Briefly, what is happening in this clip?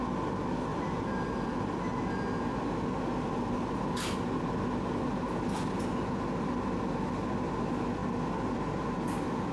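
Running noise heard inside a JR East 701-series electric train car at speed: a steady rumble of wheels on rail with a constant hum, broken by a few sharp clicks from the track scattered along the way.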